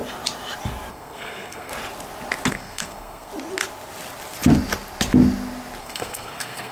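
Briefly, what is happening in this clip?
Lotus Elan M100 rear brake caliper and its metal parts being handled and fitted together on a cardboard-covered bench: scattered clicks and light knocks.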